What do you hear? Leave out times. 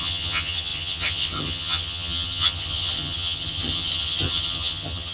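Wild boars grunting as they forage.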